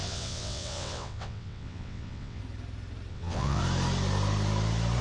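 Off-road 4x4 engine running steadily, then revving hard about three seconds in, its pitch climbing as it speeds up.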